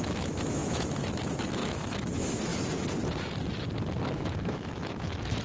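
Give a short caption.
Strong wind, up to about 80 km/h, blasting the microphone in a steady, loud rush, with wind-whipped choppy lake water splashing underneath.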